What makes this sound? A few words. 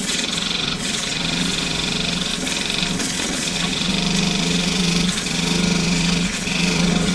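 model steam engine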